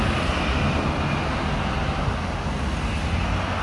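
Road traffic: cars driving along the road, a steady noise of engines and tyres.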